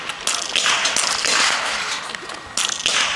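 Small-bore .22 biathlon rifles firing on the range: about six sharp cracks at uneven intervals from several shooters, over a steady background hiss.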